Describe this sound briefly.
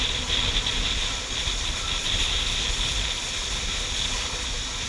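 Steady running noise of a moving passenger train, a low rumble from the wheels on the track, heard from an open window with wind rushing over the microphone.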